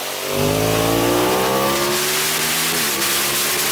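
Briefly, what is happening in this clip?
Aprilia SXV 550 supermoto's V-twin engine with a full titanium Akrapovic exhaust, heard from on board the bike on track.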